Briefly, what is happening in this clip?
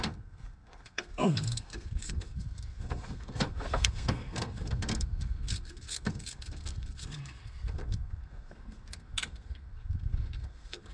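Hand tools on a truck engine: a ratchet clicking and metal tools clinking as the half-inch bolts of the throttle cable bracket are undone.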